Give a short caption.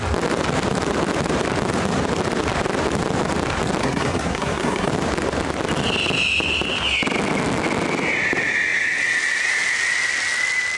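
Fireworks finale barrage: a dense, continuous crackle and rumble of many shells and comets going off together.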